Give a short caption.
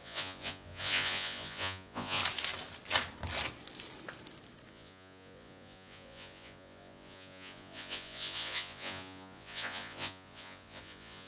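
Crunchy snowcone slime being squeezed and kneaded by hand, its beads crackling and popping in irregular bursts.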